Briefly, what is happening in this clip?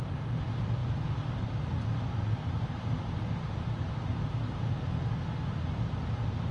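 Car driving at motorway speed through a road tunnel, heard from inside the cabin: a steady low rumble of engine and tyre noise with no change throughout.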